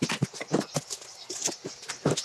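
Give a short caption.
Irregular knocks and clicks as a Huina 1594 RC excavator is handled and set down on dirt.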